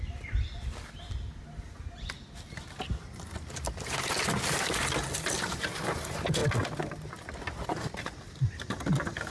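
Dry sticks and kindling being snapped and handled, a dense run of crackling snaps in the middle, with faint bird calls and a few scattered clicks around it.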